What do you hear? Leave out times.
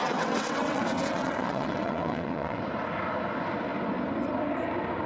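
Saab JAS 39 Gripen's single Volvo RM12 turbofan at high power through a display manoeuvre: a loud jet roar with a ragged crackle and pitch that slides as the aircraft turns.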